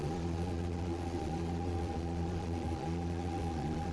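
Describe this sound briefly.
Cruise boat's engines running steadily under way: a deep hum with a steady higher whine above it, over an even rush of wind and water.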